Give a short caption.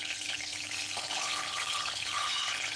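Hot oil sizzling in an aluminium kadai as green chillies fry in it.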